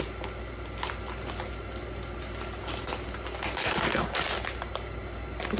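Clear plastic packaging of a wax melt bar being handled and opened: scattered light clicks and crinkles, with a louder rustle about four seconds in.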